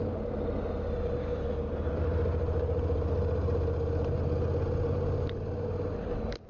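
Honda NC700X motorcycle's parallel-twin engine running steadily under way on a dirt road, a constant low hum. Near the end the sound drops off suddenly, then starts to pick up again.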